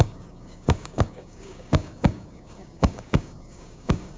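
A heartbeat, a slow, steady lub-dub: five double beats, about one a second.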